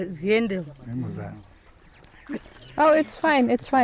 Sebungwe River Mouth, Binga, Zimbabwe - We are the Tuligwasye Women...
the chairlady of the women's group Tuligwasye thanks Zubo and other supporters, one of the women members joins in saying with more seeds and more water... they would even work harder...!